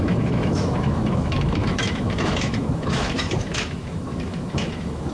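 Small flat rail wagon rolling along the track, its steel wheels rumbling steadily with irregular clanks and knocks of metal and wood, the loudest a little past the middle.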